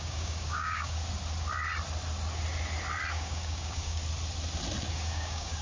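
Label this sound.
rooster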